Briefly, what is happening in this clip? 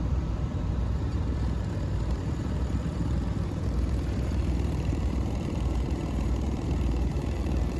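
Helicopter in flight heard from inside the cabin: a steady low drone of rotor and engine, with a faint steady whine above it.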